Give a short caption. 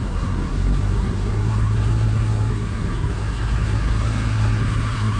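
Heavy diesel truck engine running steadily at low revs, a constant low hum, as an articulated truck moves slowly.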